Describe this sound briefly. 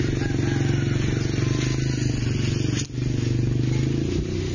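Motorcycle engine running steadily at idle.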